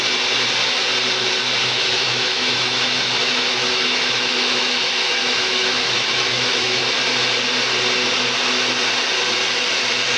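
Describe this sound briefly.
Belt grinder with a red abrasive belt running steadily: an electric motor hum under the whir of the belt over its pulleys, holding one speed without any change.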